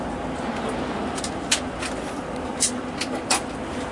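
Steady cabin noise of a moving bus: engine hum and road noise, with several short, sharp clicks in the middle of the stretch.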